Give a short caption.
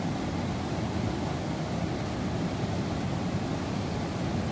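Steady rush of white water pouring down a rocky river cascade.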